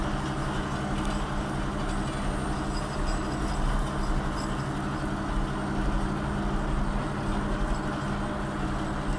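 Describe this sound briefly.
Ford TW30's turbocharged six-cylinder diesel running steadily under load, heard from inside the cab.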